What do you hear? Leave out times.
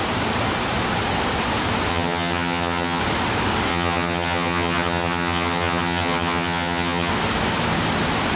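Steady hiss of hurricane rain and wind.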